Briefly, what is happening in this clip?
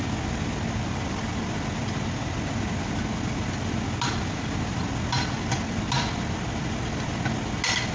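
Sharp metal-on-metal strikes in irregular clusters, a dozen or so, as a chisel held in locking pliers is hammered against the outer bearing cup inside an Isuzu truck's front wheel hub to knock it out.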